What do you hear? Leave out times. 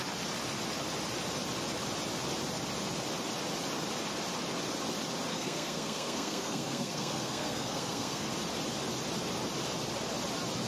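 Barge unloading cobblestone: a steady, unbroken rush of stones running down out of the hold onto the conveyor, together with the unloading machinery running. The noise is dense and even, with no separate knocks standing out.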